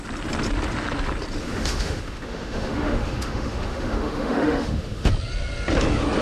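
Deviate Highlander mountain bike being ridden on a dirt trail: wind rushing over the microphone, tyres rolling on dirt and the bike rattling, with a sharp knock about five seconds in.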